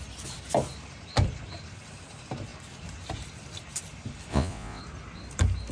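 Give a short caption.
A knife cutting raw lamb off the bone on a wooden cutting board: irregular knocks and soft thuds of the blade and meat against the board.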